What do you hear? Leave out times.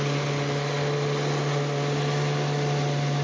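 1970 Johnson 9.5 hp two-stroke outboard motor running steadily under way, holding one even pitch throughout.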